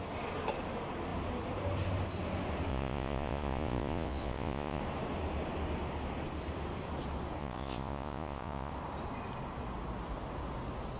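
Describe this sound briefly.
A small bird chirping.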